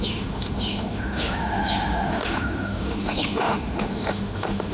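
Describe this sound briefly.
Small birds chirping over and over, with many short, quickly falling chirps. Soft clicks of a metal spoon and fingers picking through food on a banana leaf come in among them.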